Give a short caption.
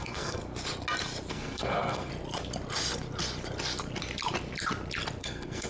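Close-miked chewing and biting of kimchi and beef bulgogi with rice: many short wet crackles and clicks from the mouth.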